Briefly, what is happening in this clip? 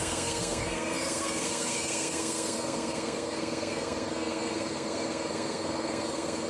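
Oxy-fuel torch hissing as it heats rusted subframe hardware.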